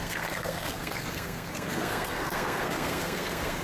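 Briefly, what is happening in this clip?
Shallow sea water washing and sloshing at the water's edge, small waves moving up and back, as a steady rushing hiss with a few faint splashes.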